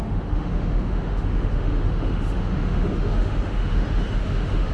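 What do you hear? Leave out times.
Outdoor city ambience: a steady low rumble, with faint voices of people passing.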